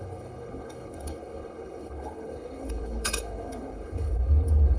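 Small metallic clicks and clinks of steel tweezers working at the connectors of a phone motherboard, the sharpest about three seconds in. A low rumble rises under them near the end.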